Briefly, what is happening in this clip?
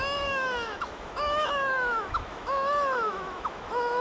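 A baby crying.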